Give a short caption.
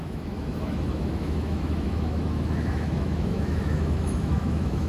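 Urban road traffic at a city junction.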